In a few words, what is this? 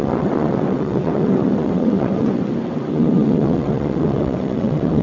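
jet engine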